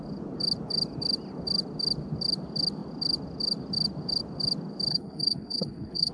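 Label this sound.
cricket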